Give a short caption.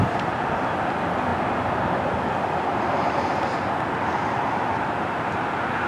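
Amtrak passenger train heard from behind as it moves away, a steady distant rumble of its wheels on the rails.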